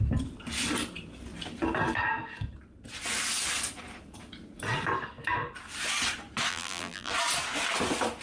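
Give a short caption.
A cardboard furniture box and its packing being handled and pulled open: irregular rustling and scraping bursts with a few sharp knocks.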